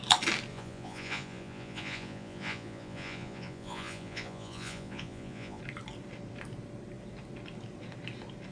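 A crunchy bite into a barbecue potato chip topped with a green sour gummy, about half a second in, followed by chewing with faint crunches that thin out over the following seconds.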